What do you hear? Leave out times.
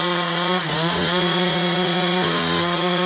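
Chainsaw engine running at high speed while cutting through a large log.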